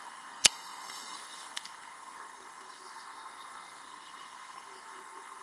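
A baitcasting reel gives one sharp click about half a second in as the retrieve begins after a cast, with a lighter tick a second later. Faint birdsong runs under it.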